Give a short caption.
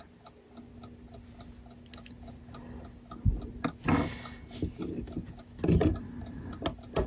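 Westclox Big Ben Style 7 alarm clock movement ticking faintly and steadily.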